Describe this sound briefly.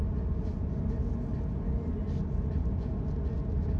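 Steady low rumble of ship engines and machinery, with a constant hum over it.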